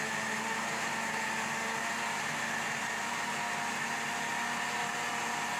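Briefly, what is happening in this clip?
Electric countertop blender: a click.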